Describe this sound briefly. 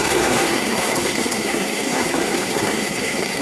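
Steady road noise and rattle of a bicycle rolling on city asphalt, picked up by a camera mounted on the bike.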